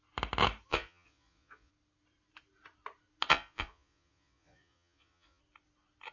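A few sharp clicks and knocks of things being handled on a workbench, two clusters about three seconds apart, over a faint steady hum.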